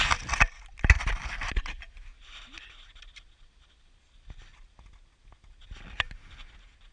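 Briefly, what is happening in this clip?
A dog nosing and pawing at a camera on the ground.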